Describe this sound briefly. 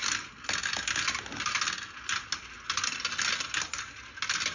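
Marbles rolling and clattering through plastic marble-run tubes and chutes: a rapid, continuous rattle of small clicks.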